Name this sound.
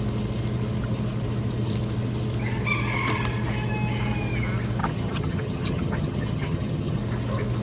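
rooster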